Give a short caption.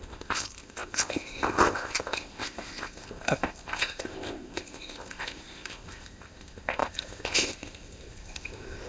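Close-up chewing of a sticky glutinous rice dumpling (zongzi): wet, sticky mouth clicks and smacks come irregularly throughout as she bites and chews.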